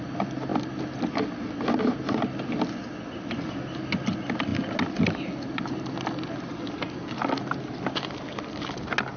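Sewer inspection camera's push cable being fed into the sewer line: irregular clicks and knocks, with a couple of sharper ones about halfway through and near the end, over a steady low hum.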